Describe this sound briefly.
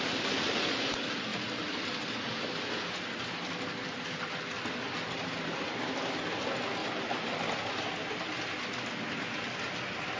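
Model trains rolling along the track: a steady rush of small metal wheels on rails.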